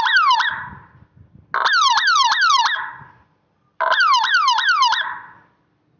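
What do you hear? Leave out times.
Solar power fence energizer's alarm siren, a small horn speaker, sounding in repeated bursts of rapid falling whoops.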